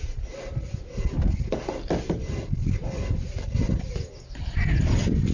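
Bricklaying trowels scraping and spreading mortar on top of a concrete block wall, in irregular strokes with small clicks, louder near the end, over a low rumble.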